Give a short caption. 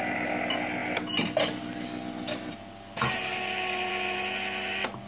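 Stepper-motor-driven conveyor system running.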